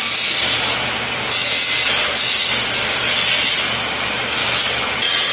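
Angle grinder cutting through the steel wire of a shopping cart, a loud high hiss. In the middle it drops away and comes back several times as the disc comes off and goes back onto the metal, then runs steadily again near the end.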